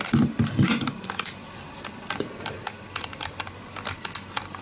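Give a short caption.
LEGO bricks of a puzzle box clicking and knocking as fingers push and slide pieces.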